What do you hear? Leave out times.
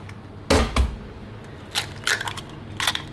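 Chicken eggs knocked against the rim of a ceramic bowl and cracked open: a few separate sharp taps and shell cracks.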